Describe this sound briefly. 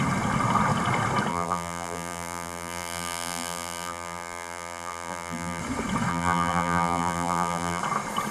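Scuba diver breathing underwater through a regulator: a short hiss on each inhale.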